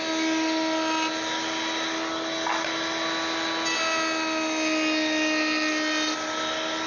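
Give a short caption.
Table-mounted router starting up and rising to a steady high whine.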